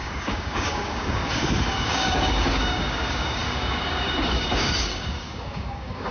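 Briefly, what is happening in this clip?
Hiroden streetcar running past on street track, its wheels knocking over rail joints several times with a thin, high wheel squeal.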